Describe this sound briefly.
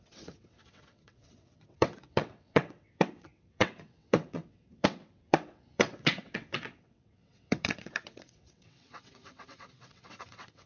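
Folding hand saw cutting through an old wooden pallet board, fast back-and-forth strokes in long runs with pauses between them.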